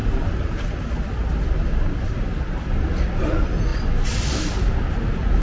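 Steady low rumble of road traffic, with a short sharp hiss of air brakes from a bus a little over three and a half seconds in.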